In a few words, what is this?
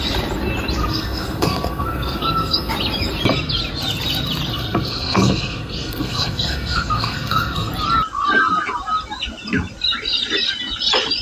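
birds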